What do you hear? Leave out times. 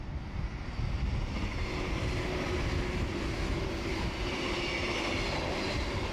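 A 485-series electric limited-express train passing at speed, its steel wheels running loudly over the rails, with a steady whine.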